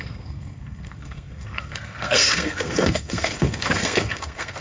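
A fish thrashing in a cast net on the floor of a boat: a quick run of wet slaps and knocks against the hull, with the nylon mesh rustling. It starts a little before halfway through and is loudest from then on.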